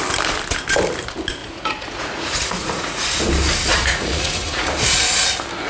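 Bonsai substrate being filled into the pot around the newly fixed tree: a few sharp clicks in the first two seconds, then faint stretches of scraping and pouring.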